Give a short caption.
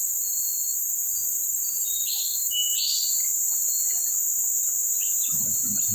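Steady, high-pitched drone of an insect chorus in riverside forest.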